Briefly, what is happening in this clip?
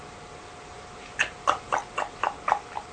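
Quick light clicks imitating a horse's trotting hoofbeats.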